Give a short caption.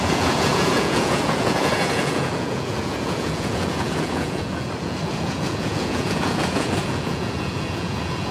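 Freight cars of a long mixed train (boxcars and tank cars) rolling past close by: a steady loud rumble and clatter of steel wheels on the rails.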